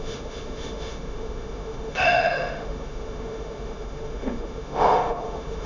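Two soft sighing breaths from a man, one about one and a half seconds in and one near the end, over a faint steady hum.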